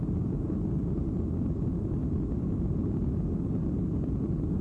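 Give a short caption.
Boeing 737-800's CFM56-7B turbofan engines at takeoff power during the takeoff roll, heard from inside the cabin as a loud, steady, low rumble mixed with runway noise.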